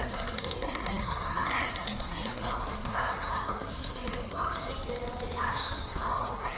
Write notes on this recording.
Station Message Broadcast, Walking at the station, From the station hall, To the station platform, Escalator